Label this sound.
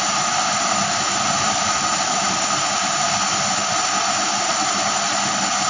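vacuum cleaner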